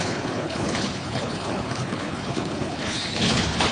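Ball hockey in play: scattered sharp clacks of sticks and the ball on the plastic dek court, over the general noise of the game, a little louder just before three and a half seconds in.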